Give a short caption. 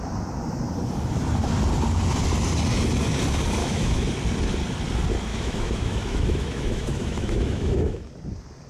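Wind buffeting the camera microphone.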